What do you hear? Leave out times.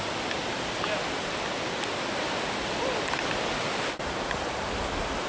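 Steady outdoor background hiss, with a few faint short clicks and ticks scattered through it.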